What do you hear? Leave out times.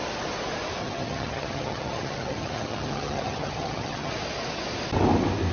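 A steady rushing noise.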